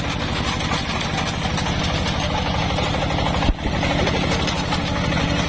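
Single-cylinder diesel engine of a Yanmar two-wheel power tiller running steadily with a fast even beat while pulling a potato digger, with the clatter of soil and potatoes over the digger's rod conveyor.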